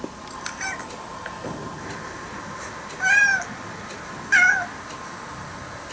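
A cat meowing: a faint short call about half a second in, then two louder short meows around three and a half and four and a half seconds in.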